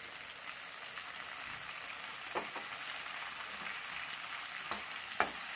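Chopped tomatoes and sliced onions sizzling steadily in hot oil in a metal kadai. A metal spoon clicks against the pan a few times as they are stirred, loudest about five and a half seconds in.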